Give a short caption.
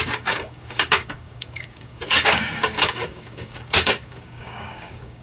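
Metal exhaust pipe being handled and fitted: scattered sharp clicks and knocks of metal on metal with short scrapes between them.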